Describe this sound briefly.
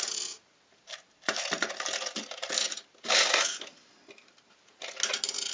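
Tic Tac mints dropped by the handful into a small stainless steel saucepan, clicking and rattling against the metal.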